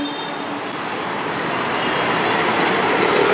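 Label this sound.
electric train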